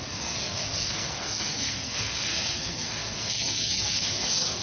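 Leaves of a butterfly pea vine rustling as a beagle noses and feeds in it: a high hiss that swells twice.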